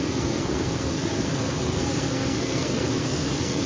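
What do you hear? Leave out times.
Steady outdoor background noise, an even rushing hiss with a fluttering low rumble, with no distinct calls or knocks standing out.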